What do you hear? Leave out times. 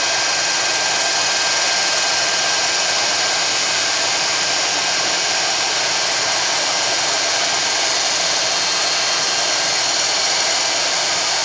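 Electric freight locomotive standing ready to depart, its cooling blowers running with a steady whirring hiss and a faint high whine.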